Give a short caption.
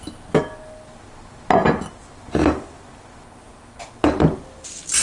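Kitchen handling sounds: a series of sharp knocks, and a kitchen knife cutting through a kabocha squash on a plastic cutting board.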